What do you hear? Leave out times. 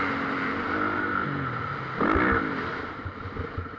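Motocross bikes racing, their engines revving up and down continuously. The engine noise swells and fades as the bikes pass.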